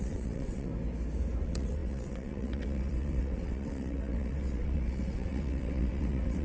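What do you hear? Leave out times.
TE-90 light rail train running.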